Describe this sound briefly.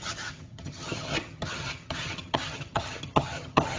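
Handheld scraper rubbed back and forth over a sheet of paper laid on an inked printing plate, scraping to press the paper onto the ink and pull the print.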